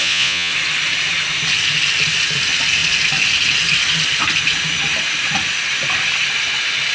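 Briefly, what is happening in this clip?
Kitchen tap running steadily into a stainless steel sink, the stream splashing over a wet Silkie chicken as it is rinsed.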